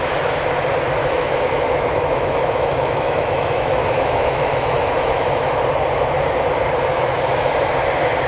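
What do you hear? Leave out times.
Eurofighter Typhoon's twin EJ200 jet engines running at a steady, unchanging level, a continuous loud roar with no rise or fall.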